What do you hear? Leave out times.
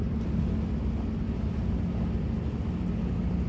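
Boat engine running steadily under way, a constant low drone with a steady hum.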